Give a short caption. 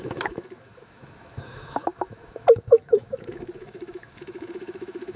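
Underwater scuba breathing through a regulator: short hisses of inhaled air and bursts of exhaled bubbles rushing out.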